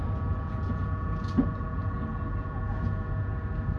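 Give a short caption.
ASEA M31 tram coming to a halt.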